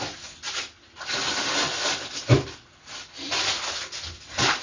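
Rustling and handling of kitchen items, with light knocks about halfway through and near the end.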